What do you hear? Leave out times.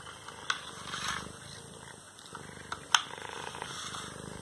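A cat purring steadily while she is brushed with a hand-held groomer, with a few sharp clicks scattered through, some in quick pairs.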